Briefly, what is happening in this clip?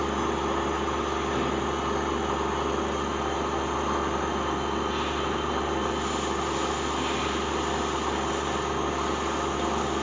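Plastic film agglomerator running steadily: its motor and rotating blade drum give a constant, even machine hum with fixed tones. Short bursts of hiss come now and then.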